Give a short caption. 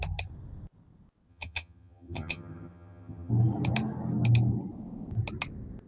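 Computer mouse clicking, mostly in quick pairs, a handful of times. In between there are stretches of low, muffled rumbling noise.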